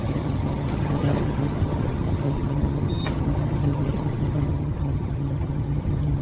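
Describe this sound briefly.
Tractor-trailer truck's engine running steadily, heard inside the cab as a low drone.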